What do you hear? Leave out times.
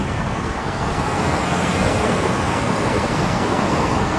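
Road traffic at a multi-lane intersection: cars and trucks passing with a continuous tyre and engine noise.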